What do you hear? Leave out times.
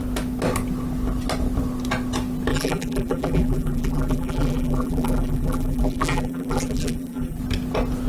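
Small screwdriver working the screw terminals of a DIY power supply kit board: scattered light clicks and ticks, a few sharper than the rest, over a steady low hum.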